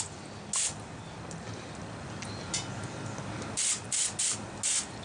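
Aerosol can of Pam cooking spray hissing in short spritzes onto an open cast-iron pie iron: two bursts in the first second, then four quick ones in a row a little before the end.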